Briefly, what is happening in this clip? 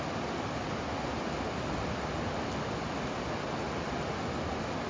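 Heavy rain pouring steadily.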